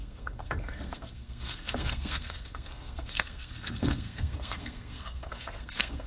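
Scattered light clicks and metal knocks of a bushing press and hand tools being handled and positioned on a suspension arm, over a faint low hum.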